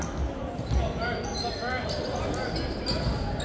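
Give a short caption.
Volleyballs being hit and bouncing on a hardwood court, with irregular slaps and thuds that echo in a large hall.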